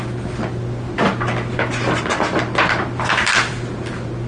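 Pages of a large paperback picture book being turned and handled: several short paper rustles, the loudest about three and a half seconds in, over a faint steady low hum.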